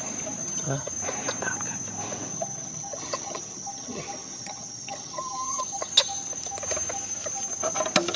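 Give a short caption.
Steady high-pitched insect buzz.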